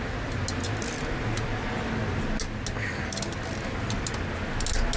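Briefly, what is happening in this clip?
Torque wrench ratchet clicking in short irregular runs as the main bearing cap bolts of a Honda B18 engine block are tightened down over the crankshaft.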